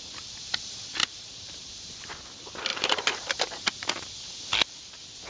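Shock-corded aluminium leg poles of a lightweight camping cot being snapped together: scattered sharp clicks and rattles of the metal pole sections, with a quick cluster of clicks about two and a half to four seconds in.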